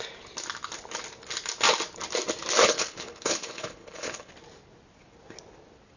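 Foil wrapper of a Yu-Gi-Oh! booster pack crinkling as it is torn open by hand and the cards are pulled out. The crinkling stops about four and a half seconds in.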